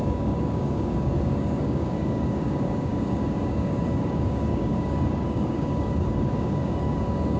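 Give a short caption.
Steady cabin noise of an Airbus A320neo climbing after takeoff, heard from a window seat: its CFM LEAP-1A engines and the rush of air make a dense low drone, with a thin steady whine above it.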